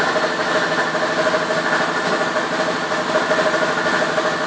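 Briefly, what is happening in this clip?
Industrial plastics-processing machinery running steadily: a constant mechanical hum with a strong steady tone and no pauses or impacts.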